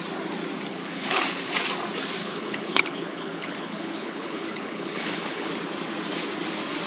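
Steady outdoor background noise with a low hum, broken by a few brief sharp clicks about one and a half and two and a half seconds in.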